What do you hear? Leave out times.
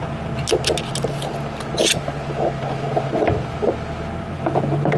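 Brass gasoline lighter being handled and worked on by hand: irregular light metal clicks and taps, with some scraping and rubbing.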